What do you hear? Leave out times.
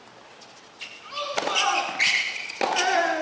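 Tennis ball struck by rackets and bouncing on the court during a rally.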